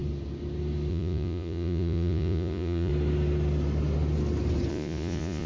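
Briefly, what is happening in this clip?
John Deere 6145 tractor's engine running steadily under load as it pulls a large square baler, growing louder as it comes close.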